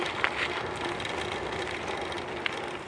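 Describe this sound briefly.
Mountain bike rolling along a dirt trail.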